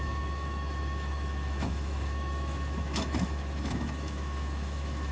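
Tractor-driven Schuler 4510 TMR mixer running with a steady, even drone, with a few short knocks about two and three seconds in.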